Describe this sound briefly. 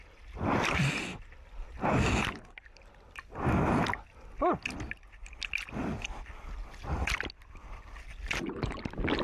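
Sea water splashing and gurgling against a camera held half in the water at the surface.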